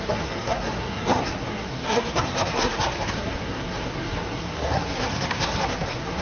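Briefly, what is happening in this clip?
Black felt-tip marker scribbling on paper in faint, repeated short strokes as it colours in small dark areas.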